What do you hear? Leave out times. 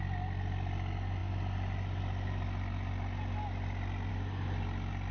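Swaraj 843 XM tractor's three-cylinder diesel engine running steadily under load as it hauls a loaded trailer through shallow water, with water splashing around the wheels.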